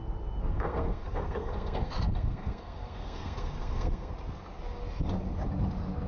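Caterpillar hydraulic excavator's diesel engine running under load as it digs rocky ground, a heavy steady rumble broken by several sharp clanks and scrapes of the steel bucket against stone.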